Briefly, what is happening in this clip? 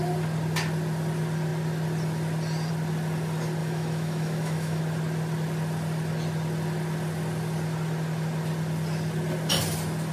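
A steady low machine hum, with a few sharp metallic knocks from dumbbells handled during a flat-bench dumbbell press set.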